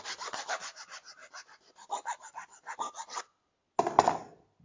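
A hand file rasping in quick, even strokes across the sawn end of a 32 mm plastic waste pipe, deburring it. The filing stops about three and a half seconds in, and a sharp knock follows.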